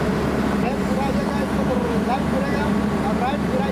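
Diesel engine of a Hyundai 210 crawler excavator running steadily with a low, even drone.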